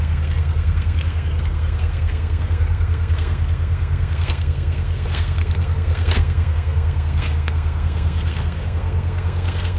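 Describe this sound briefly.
A small jungle stream trickling over sheet rock, under a steady low rumble that is the loudest sound.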